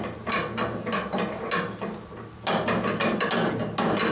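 Sawmill head's hand-crank lift winch being turned, its ratchet pawl clicking about three times a second, with a short pause just before the middle.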